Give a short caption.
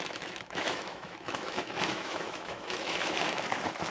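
Plastic shipping bag crinkling and rustling as it is handled and pulled open.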